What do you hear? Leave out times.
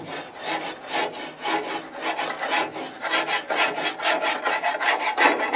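Metal scraper rod rasping up and down inside the heat exchanger tubes of a Central Boiler Classic Edge 350 outdoor wood boiler, scraping off buildup. It comes in short spells of strokes.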